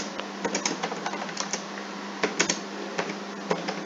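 Typing on a computer keyboard: faint, irregular keystrokes as a line of text is typed.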